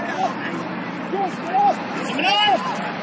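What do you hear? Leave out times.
Shouts and calls from young soccer players and spectators across an open field over a steady outdoor hiss.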